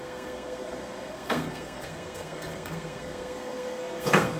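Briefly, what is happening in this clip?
Welder's chipping hammer striking a fresh stick-weld bead on a steel plate to knock off the slag.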